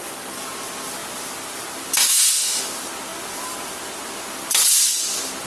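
Pneumatic finish nailer firing twice, about two and a half seconds apart, each shot a sharp crack followed by a short hiss of exhaust air, as it drives small finish nails through thin plywood.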